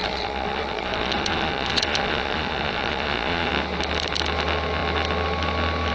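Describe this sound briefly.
Rental go-kart's small engine running at speed on a kart track, heard from a camera on the kart's nose, its note rising and falling a little through the corners.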